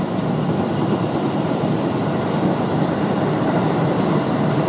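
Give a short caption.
Electric train running along the line, heard from inside the driver's cab: a steady rumble of wheels and running gear, with occasional sharp clicks.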